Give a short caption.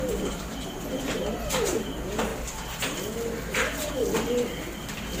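Hungarian pigeons cooing.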